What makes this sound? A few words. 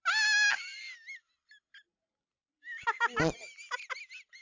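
laughter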